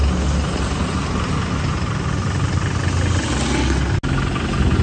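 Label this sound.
reversing beeper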